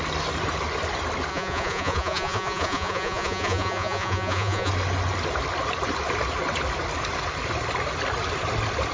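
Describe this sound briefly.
Shallow stream running over rocks, a steady rush and trickle of water.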